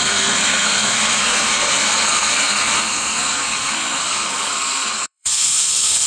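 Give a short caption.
Bagnall 0-4-0 saddle tank steam locomotive hissing loudly with steam escaping.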